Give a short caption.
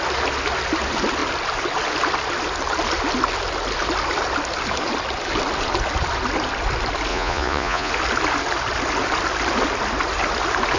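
Flowing water of a small river running steadily, a constant even rush.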